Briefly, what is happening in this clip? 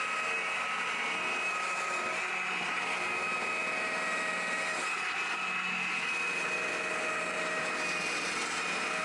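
Chainsaw running at high revs, cutting into a maple log during carving, its pitch dipping briefly as the chain bites.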